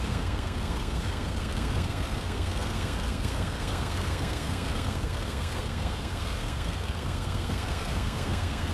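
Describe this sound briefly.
Heavy rain pelting the roof and windshield of a moving vehicle, heard from inside the cab as a steady hiss over a constant low rumble.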